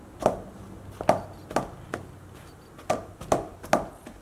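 Potato masher pushed down through hot boiled potatoes in a stainless steel bowl, knocking against the bowl about seven times at an uneven pace with soft squashing between the strokes.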